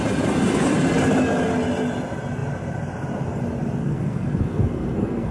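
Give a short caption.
Freight train wagons (container flatcars, gondolas and tank cars) rolling past close by, a dense steady rumble and clatter of steel wheels on rail.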